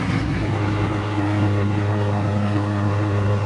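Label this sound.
lawnmower engine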